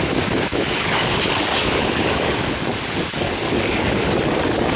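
Strong sea wind buffeting the microphone with a steady rumble, over the wash of surf.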